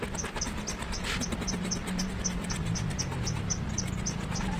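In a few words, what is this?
insect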